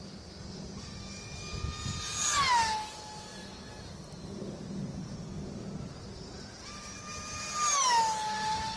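Speed Shark RC speed plane's electric motor and propeller whining through two fast low passes, about three seconds in and again near the end; each time the whine is loudest as the plane goes by and its pitch drops sharply as it passes.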